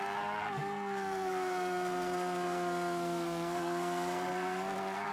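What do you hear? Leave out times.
Honda CBR600RR's inline-four racing engine at high revs, heard from on board. Its pitch swings down and climbs back up again and again, with short sharp breaks in the note several times at gear changes.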